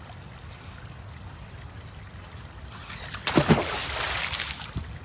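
A magnet-fishing magnet on its rope splashes into shallow ditch water about three and a half seconds in, a sudden splash lasting about a second and a half. A steady low rumble runs underneath, and a few low thumps come near the end.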